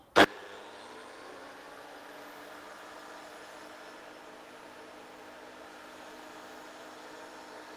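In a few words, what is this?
thickness planer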